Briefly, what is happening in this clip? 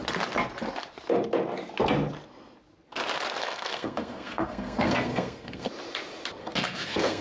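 A cardboard box being unpacked: tape slit with a knife, flaps pulled open, and packaging rustling and crackling. The parts of an airless paint sprayer are lifted out and set down on a workbench with scattered knocks and clicks.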